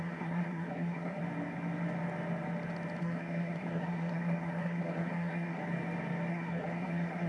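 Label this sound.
machinery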